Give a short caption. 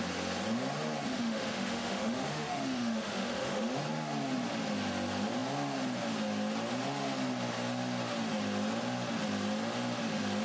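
Ferrari 156/85 Formula One car's 1.5-litre turbocharged V6 running stationary and being revved in repeated short blips.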